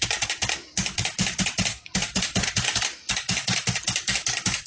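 Handheld needle meat tenderizer pressed repeatedly into pork skin, pricking holes: quick runs of clicks, about five or six a second, with short pauses between runs.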